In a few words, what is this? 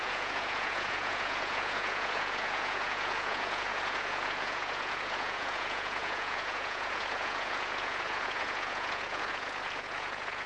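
audience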